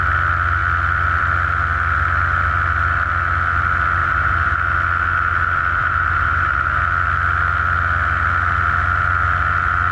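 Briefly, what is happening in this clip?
Paramotor engine and propeller running steadily in flight at a constant throttle: an unbroken drone with a high, steady whine over a low hum.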